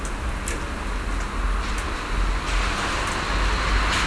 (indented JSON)
{
  "title": "Karunova ulica, Ljubljana - night ambience 11pm",
  "date": "2012-11-05 23:00:00",
  "description": "church bells and night ambience at 11pm, Karunova ulica\n(Sony PCM D50, DPA4060)",
  "latitude": "46.04",
  "longitude": "14.50",
  "altitude": "297",
  "timezone": "Europe/Ljubljana"
}